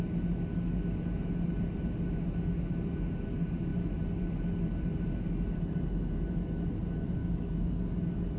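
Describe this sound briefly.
Steady cabin noise inside a jet airliner descending toward landing: the wing-mounted turbofan engines and rushing air make a constant drone, with a strong low hum and a few faint steady whining tones above it.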